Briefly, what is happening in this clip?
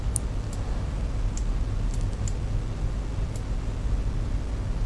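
Several faint, scattered computer mouse clicks over a low steady hum, from working a node graph on screen.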